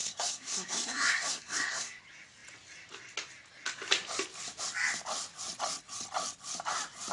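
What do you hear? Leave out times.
Stone grinding roller (nora) scraping back and forth over a flat stone slab (shil) in quick, even strokes, grinding ginger, garlic and cumin into paste.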